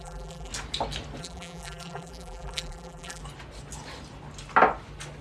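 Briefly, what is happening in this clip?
Close-up eating sounds.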